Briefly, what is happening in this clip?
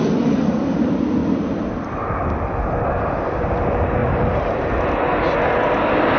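A formation of Alpha Jets, each powered by twin Larzac turbofans, flies past at speed with a loud, whizzing jet rush.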